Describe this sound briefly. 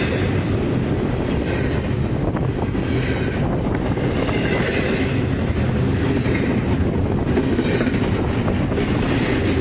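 Double-stack intermodal container well cars rolling past at close range: a loud, steady rumble of steel wheels on rail.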